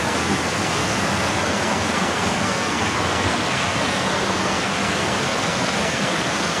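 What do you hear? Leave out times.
Steady rushing water.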